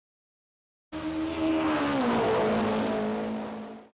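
A car engine sound, starting suddenly about a second in, over a hiss of noise. Its pitch drops once and then holds steady before it fades and cuts off.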